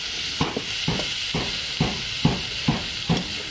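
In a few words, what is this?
frying pan stirring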